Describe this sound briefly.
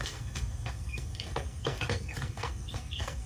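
Young chickens a couple of weeks old peeping now and then, with short high calls scattered through, amid many small clicks of scratching and pecking and brief wing flutters. There is a steady low hum underneath.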